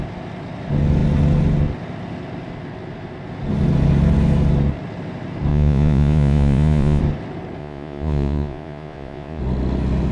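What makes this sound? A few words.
machine hum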